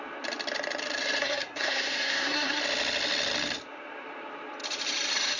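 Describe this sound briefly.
A bowl gouge cutting the inside of a large black walnut bowl spinning on a midi-lathe at 800 RPM, over the lathe's steady hum.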